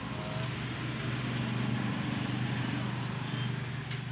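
Steady low hum of a running machine, unchanging throughout, with a couple of faint light clicks.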